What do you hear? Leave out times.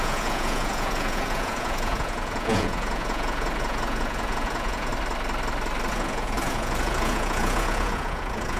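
Deutz Intrac 2003 tractor's diesel engine running steadily at low revs while the tractor drives slowly.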